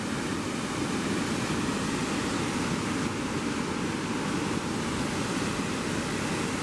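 Blackwater Falls, a broad waterfall on the Blackwater River, pouring over a rock ledge into the pool below: a loud, steady rush of falling water with no let-up.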